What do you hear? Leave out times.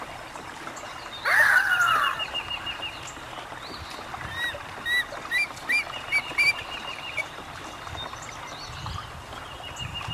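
Birds calling.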